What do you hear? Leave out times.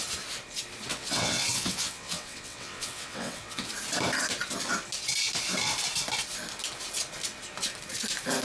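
Young presa canario puppies making small barks, growls and whimpers while they play, in short irregular bursts with brief scuffling clicks between them.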